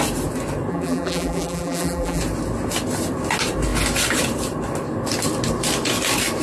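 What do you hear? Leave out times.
Paper rustling as a red envelope is handled and opened and a banknote is slid out and handled.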